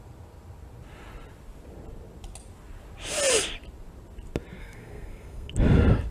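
A person breathing close to the microphone: a breath about three seconds in and two more near the end, with faint mouth clicks in between.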